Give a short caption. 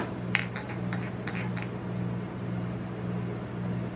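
Metal spatulas knocking and clinking on the steel cold plate of a rolled-ice-cream pan.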